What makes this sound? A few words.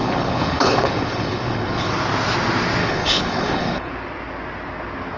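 engine cylinder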